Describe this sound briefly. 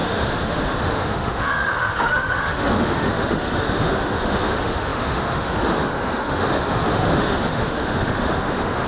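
Steady rush of airflow over an onboard camera riding on a flying RC glider.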